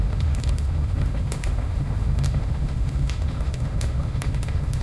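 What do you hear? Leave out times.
Curry sauce with squid simmering in a wok: steady bubbling with scattered sharp pops throughout.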